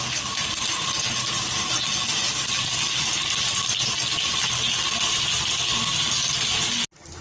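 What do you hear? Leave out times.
Batter-coated pointed gourd pieces sizzling in oil on a hot iron tawa, a steady crackling hiss.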